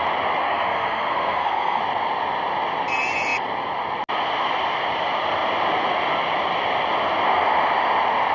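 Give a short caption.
Steady rushing noise on an old film soundtrack.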